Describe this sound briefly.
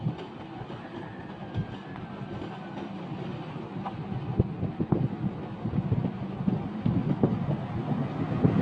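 Engine of a moving vehicle running steadily.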